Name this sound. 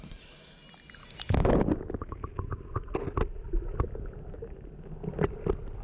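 underwater camera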